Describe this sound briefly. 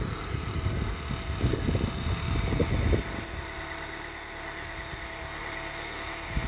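Audi 1.8 TFSI turbocharged four-cylinder direct-injection engine idling with the bonnet open, with a loud clicking from the fuel injectors and high-pressure pump that is normal for direct injection.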